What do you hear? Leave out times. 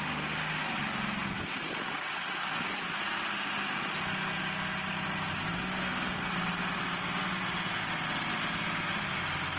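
Erie Bucyrus backhoe's three-cylinder diesel engine running steadily at idle.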